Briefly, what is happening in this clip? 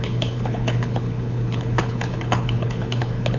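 Typing on a computer keyboard: a quick, irregular run of key clicks over a steady low hum.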